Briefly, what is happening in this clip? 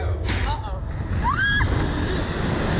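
Slingshot reverse-bungee ride: a steady low rumble and hum while the riders wait.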